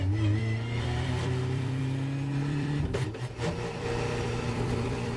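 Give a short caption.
Caterham 420R race car's four-cylinder engine heard onboard, pulling hard through slow corners: its note rises under acceleration.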